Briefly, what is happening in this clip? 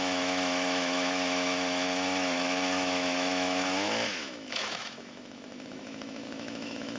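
Motorised pole saw running at full speed, cutting a sycamore branch.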